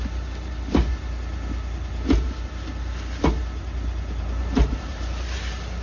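Four sharp clunks, about a second apart, as the short four-wheel-drive selector lever of a 1996 Mazda Scrum kei truck is shifted back and forth, over the low steady hum of the truck idling.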